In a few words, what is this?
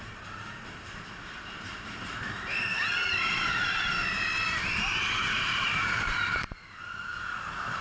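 roller coaster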